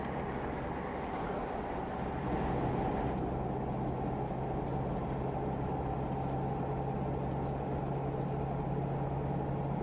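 Steady road and engine noise heard inside a car cruising on a freeway, with a constant low engine drone under the tyre rush. A brief louder rush swells about two and a half seconds in.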